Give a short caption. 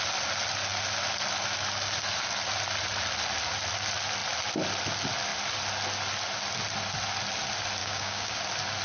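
Batter-coated potato strips deep-frying in hot oil in an iron kadai on a medium flame, the first fry: a steady sizzling hiss.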